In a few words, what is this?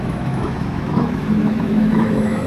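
scooter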